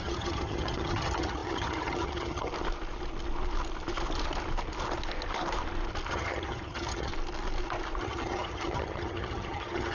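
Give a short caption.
Mountain bike ridden fast over a dry, bumpy dirt singletrack: a continuous rattle and rumble of tyres, chain and frame, with scattered sharp knocks over bumps.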